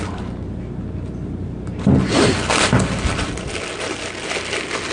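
Thin clear plastic bag crinkling and tearing as it is cut and pulled open by hand. It is quiet at first, and the rustling starts about two seconds in.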